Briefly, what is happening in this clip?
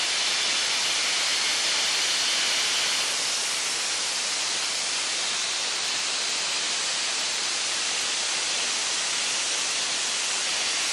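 Dry ice blaster nozzle firing a jet of compressed air and dry ice pellets onto a lacquered metal machine part, a loud steady hiss as it blasts grease and grime off the finish.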